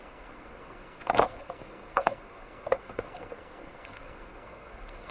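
Wooden branches and logs knocking together as they are dropped and stacked, with one loud clatter about a second in and a few lighter knocks after.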